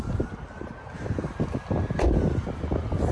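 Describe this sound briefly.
Irregular rumbling of wind and handling noise on a phone microphone as the camera is moved out of the car.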